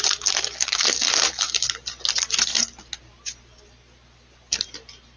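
Plastic trading-card pack wrapper being torn open and crinkled by hand, dense crinkling for about three seconds, then a few faint rustles and clicks as the cards are pulled out.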